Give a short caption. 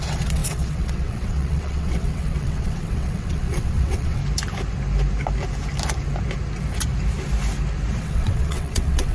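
Chewing, with a plastic fork clicking and scraping in a foam takeout box, over the steady low rumble of a car running.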